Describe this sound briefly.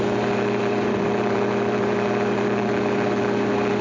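Gyroplane engine and propeller running steadily in flight, a constant drone that holds the same pitch and level throughout.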